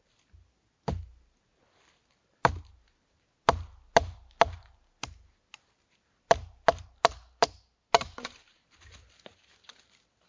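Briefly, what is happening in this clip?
A knife held upright on a log being batoned, struck again and again to split a stick: a run of irregular sharp wooden knocks, with scraping and rustling between the later strikes.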